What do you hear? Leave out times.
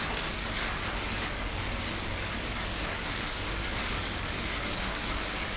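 Writing on a board: faint rubbing strokes over a steady background hiss.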